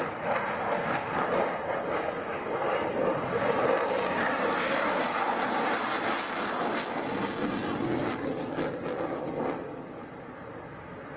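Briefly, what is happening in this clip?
Jet roar from a Sukhoi Su-27 fighter's twin turbofan engines during a display routine.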